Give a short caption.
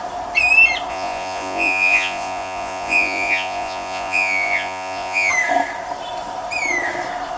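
Guira cuckoo calling.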